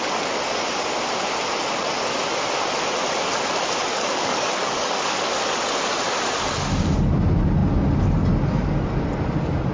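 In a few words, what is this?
wind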